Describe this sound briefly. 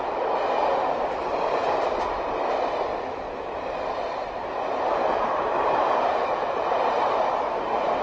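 LMS Royal Scot class three-cylinder steam locomotive 46100 running through a station at speed with its train.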